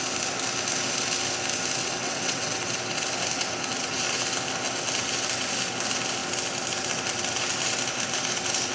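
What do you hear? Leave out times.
Stick-welding arc from a 3/32-inch E6010 electrode running a bead with a whip motion: a steady crackling sizzle with a steady tone underneath.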